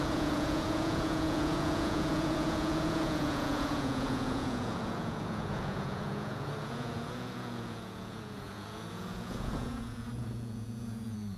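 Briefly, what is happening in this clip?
FPV quadcopter's brushless motors and propellers whining at a steady high pitch over a dense rush of air, as picked up by the onboard action camera on a fast, low pass.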